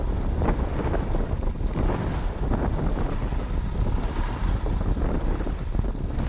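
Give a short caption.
Wind buffeting the camera's microphone as a skier runs down a groomed piste, with the skis hissing and scraping on the snow in uneven surges.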